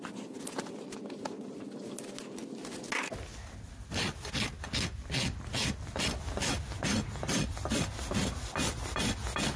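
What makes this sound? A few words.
hoof rasp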